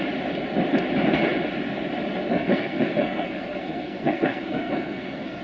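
Passenger train rolling along the track out of sight, wheels clicking now and then over the rails, the rumble slowly fading.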